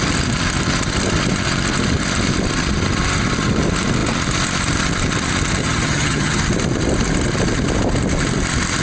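Small two-stroke brushcutter engine on a homemade outboard motor running steadily out of the water, its propeller spinning freely in the air.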